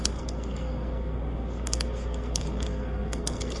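Computer keyboard being typed on in short bursts of key clicks, as a line of code is entered.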